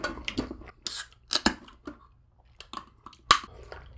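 An aluminium soda can being picked up and drunk from: a few short, sharp clicks and brief hissy scrapes, the sharpest click about three and a half seconds in.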